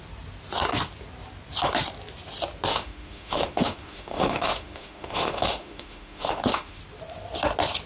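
A hand-held stack of stiff card flashcards being flipped one card at a time, a short papery swish about once a second as each card is slid off the pack.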